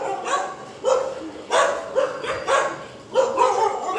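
Several street dogs barking repeatedly, about two to three barks a second, some barks overlapping.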